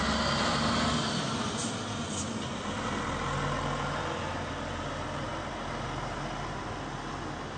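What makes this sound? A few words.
traffic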